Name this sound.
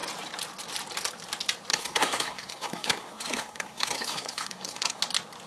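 packaging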